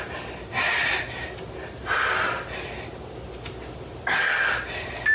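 A woman's hard breathing under exertion: three sharp, breathy exhales about one and a half seconds apart. Near the end comes a short high beep.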